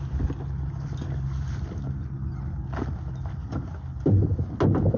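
A low steady hum that stops about four seconds in, then handling noise close to the microphone: rustling and three hard knocks near the end, the loudest sounds.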